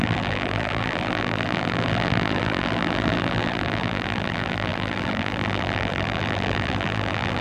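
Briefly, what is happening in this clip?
Cat 426F2 backhoe loader's diesel engine running under load as the machine climbs the ramps onto a lowboy trailer, a steady drone.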